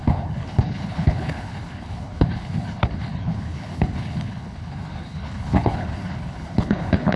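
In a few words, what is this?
fireworks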